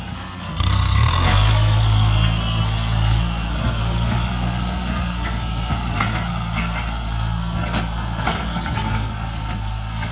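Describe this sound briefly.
Kubota M6040 SU tractor's diesel engine running steadily under load as its blade pushes soil.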